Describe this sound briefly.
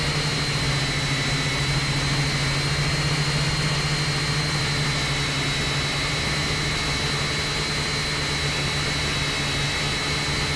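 Syma X5UC toy quadcopter's four brushed motors and propellers in flight, heard up close from a camera strapped to its body: a loud, steady high whine over a hiss of prop wash.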